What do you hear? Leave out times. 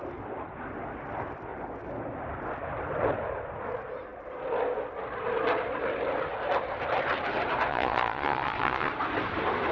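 Dassault Rafale fighter's twin Snecma M88 turbofan jet engines during a display pass.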